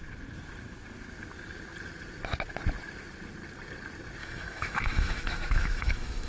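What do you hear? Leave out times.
Jet skis running on open water.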